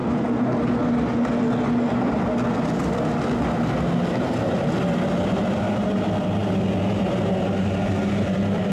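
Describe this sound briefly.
Several kyotei racing boats' two-stroke outboard engines running at full throttle together, a steady, loud engine note with only slight shifts in pitch as the boats race and round the turn marks.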